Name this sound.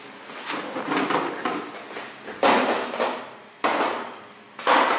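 thump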